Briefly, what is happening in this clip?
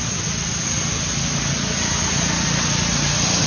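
Steady outdoor background noise: a low rumble of distant road traffic that swells a little later on, under a steady high hiss.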